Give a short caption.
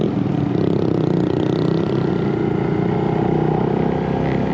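Motorcycle engine running on the move, its pitch rising and falling with the throttle.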